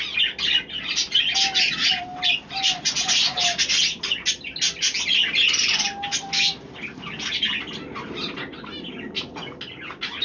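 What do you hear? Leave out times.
A mixed flock of small cage birds chirping nonstop in a dense, high chatter, with wings fluttering.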